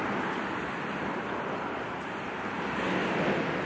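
Steady rushing noise of road traffic, swelling slightly near the end.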